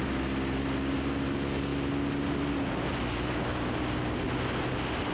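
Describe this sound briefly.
Motorcycle engine running steadily at cruising speed on the road, heard from the rider's seat, with heavy wind rushing over the microphone.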